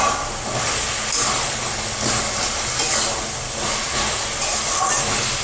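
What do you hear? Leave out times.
Taro greens and fried peanuts sizzling in a metal pan while a metal spatula stirs them, with several scrapes and knocks against the pan over a steady frying hiss.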